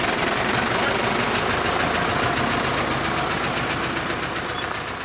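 Farm tractor's diesel engine running with a steady, fast chugging beat, growing fainter over the last second or two.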